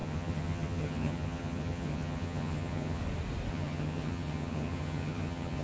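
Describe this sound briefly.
Steady rushing noise.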